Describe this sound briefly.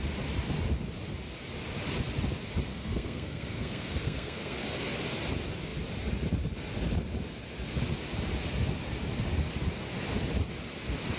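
Typhoon wind blowing hard in gusts, buffeting the microphone in a loud, continuous storm noise.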